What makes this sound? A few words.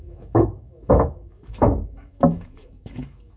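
thumps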